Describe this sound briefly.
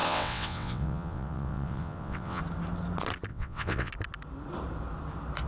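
Cordless power ratchet running in water pump bolts.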